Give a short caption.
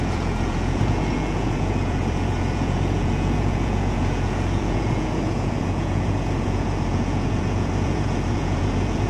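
Log truck's diesel engine running steadily while its self-loader crane lifts logs.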